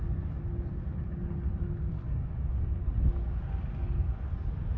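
Open-air rumble of wind buffeting the microphone, with a faint distant engine hum that comes and goes.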